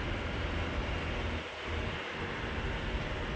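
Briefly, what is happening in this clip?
Tourist coach engine droning with road noise, heard from inside the cabin while under way.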